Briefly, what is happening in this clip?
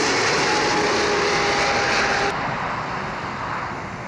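Jet engines of a Korean Air Cargo Boeing 777 freighter on a crosswind approach that ends in a go-around: a loud, steady rush with a faint whine that drifts slightly lower in pitch.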